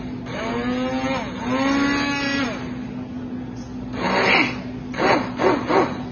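Handheld immersion blender running in a bowl of chocolate pudding mix and almond milk: a steady motor hum, with a whine that rises and falls twice in the first few seconds, then a run of short uneven noises from the blade working the thickening mix in the second half.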